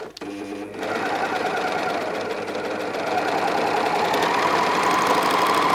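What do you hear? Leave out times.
Bernina overlocker (serger) stitching a fabric sample: a brief run, a short pause.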